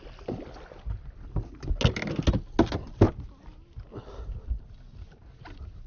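A muskellunge slashing and thrashing at the surface right beside the boat after striking a bucktail on a figure-8: a run of sharp splashes, the loudest about two to three seconds in, then quieter water sloshing.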